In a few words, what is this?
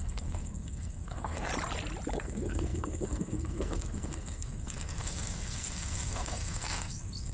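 water splashing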